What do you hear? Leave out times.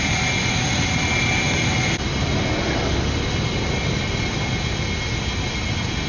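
River cargo barge's diesel engine running with a steady low drone.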